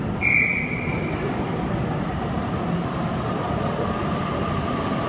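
Sydney Trains Waratah (A-set) electric train arriving at an underground platform: a steady rumble with a rising motor whine that sets in about one and a half seconds in. A short high tone sounds about half a second in.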